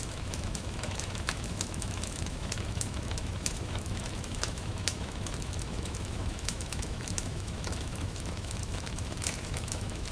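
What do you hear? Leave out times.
Crackling wood fire with irregular sharp pops, a few louder than the rest, over a steady hiss of light rain and a low rumble.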